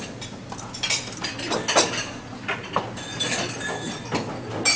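Tableware clinking as banquet tables are set: china plates, bowls, glasses and cutlery knocked together and set down, in scattered short clinks, a sharp one about two seconds in and another near the end.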